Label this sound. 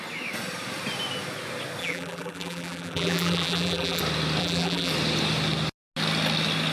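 machine hum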